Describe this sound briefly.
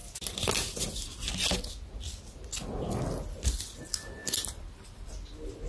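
Sheets of drawing paper being handled and flipped, rustling and crinkling.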